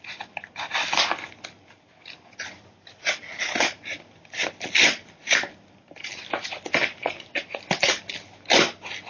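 A paper mailing envelope being cut and torn open by hand: irregular crinkling and ripping of paper, with a few sharper, louder crackles.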